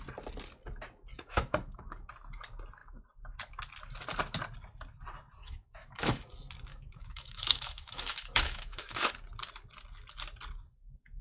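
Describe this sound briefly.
A Panini Obsidian basketball card pack being opened and handled: an irregular run of crisp crinkling and clicking as the wrapper is worked open and the cards are slid out and shuffled in the hands.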